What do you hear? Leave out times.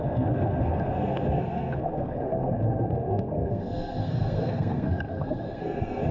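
Scuba regulator breathing heard underwater.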